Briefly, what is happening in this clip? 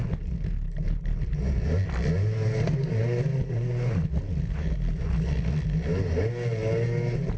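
Racing jet ski's engine, heard from a camera on its hull, revving up and falling back again and again through the turns, over the rushing noise of water spray and wind.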